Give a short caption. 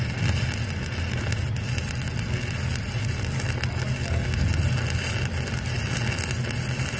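Stick-welding arc crackling steadily as a 1/8-inch Lincoln Excalibur 7018 electrode burns in an overhead fillet weld.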